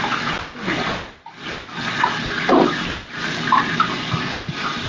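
Fat sizzling in a hot frying pan on the stove: a steady frying hiss that dips briefly a few times.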